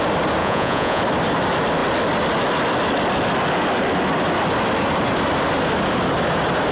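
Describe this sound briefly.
A long string of railroad tank cars rolling past at speed: a steady, loud wheel-on-rail noise that holds without a break.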